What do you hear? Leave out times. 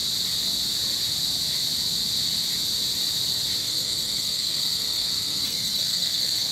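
Steady insect chorus at dusk: a continuous high-pitched shrill drone in several layered pitches, unchanging throughout.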